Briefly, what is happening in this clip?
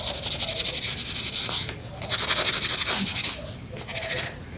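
Coloured pencil shading on drawing paper.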